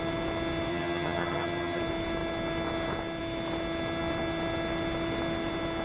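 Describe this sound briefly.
An electric RC plane's motor and propeller whining steadily in flight, one droning tone with overtones over a rush of air.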